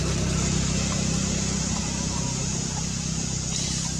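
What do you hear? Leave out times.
Outdoor background of a steady high insect drone over a low engine hum.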